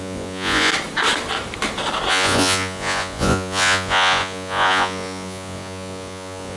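Cat's paws swatting and rubbing a long latex modelling balloon: a string of about ten short, scratchy swishes starting about a second in and stopping around five seconds in.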